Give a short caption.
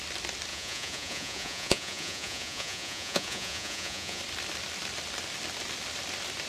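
Steady rain falling in woodland, a soft even hiss, with four sharp taps of single large drips.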